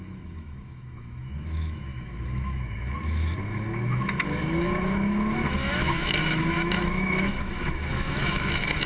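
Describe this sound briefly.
Drift car engine revving.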